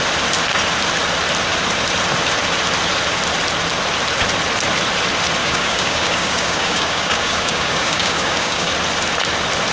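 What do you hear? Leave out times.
Fire engine at a working house fire: a steady wash of engine and fire noise.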